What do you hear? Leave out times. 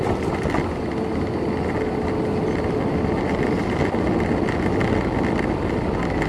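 Cabin noise of an Airbus A321 touching down and rolling out on the runway.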